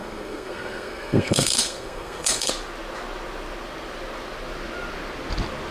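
Sharp metallic clicks and scrapes of multimeter probe tips pressed against the terminals of a small homemade lead-acid cell: a cluster of clicks about a second in, a second one about a second later, and a faint tick near the end.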